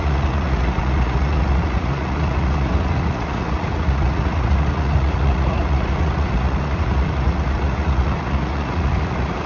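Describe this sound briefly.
Steady low rumble of road vehicles idling.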